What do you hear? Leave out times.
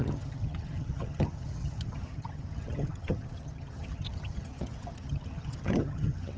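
Choppy lake water slapping against an aluminum boat hull in irregular knocks and splashes, with wind buffeting the microphone.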